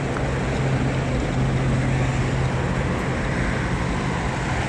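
Steady roadside traffic noise, with the low hum of a nearby vehicle's engine that fades about three seconds in.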